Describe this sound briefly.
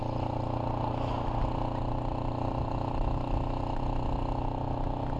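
Cruiser motorcycle engine running steadily at road speed, heard from a camera mounted on the bike.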